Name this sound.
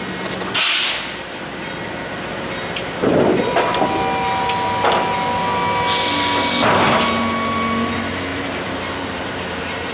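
train horn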